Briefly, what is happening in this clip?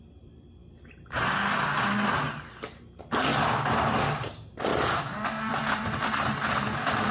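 Immersion blender pureeing dates soaked in milk in a glass bowl.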